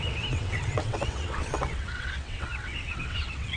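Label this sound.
birds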